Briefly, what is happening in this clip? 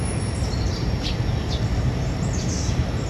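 Outdoor ambience of scattered short bird chirps over a steady low background rumble, with a faint steady high insect tone.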